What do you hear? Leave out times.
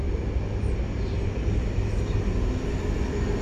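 Steady rumble of city street traffic from the road below.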